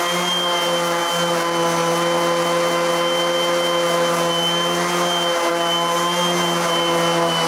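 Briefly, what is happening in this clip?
Old 125 mm random orbital sander running at steady speed while sanding pallet wood, with a constant motor whine.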